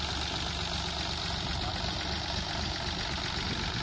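Force Abhiman 4x4 27 HP mini tractor's diesel engine running steadily at low revs.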